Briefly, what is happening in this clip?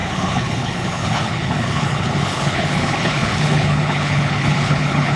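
Diesel engines of heavy Caterpillar earthmoving machines, a crawler bulldozer push-loading a wheel tractor-scraper and a motor grader, running at work.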